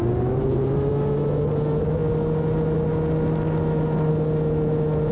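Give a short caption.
E-flite Turbo Timber Evolution RC plane's brushless electric motor and propeller whining.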